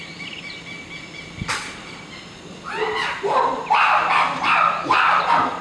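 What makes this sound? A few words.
chimpanzee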